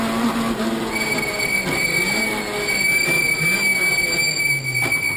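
Rally car engine heard from inside the cockpit, its pitch rising and falling, with a steady high-pitched squeal over it from about a second in. Both cut off suddenly near the end.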